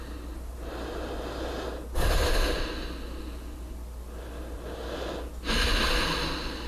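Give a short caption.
A woman breathing deeply and audibly.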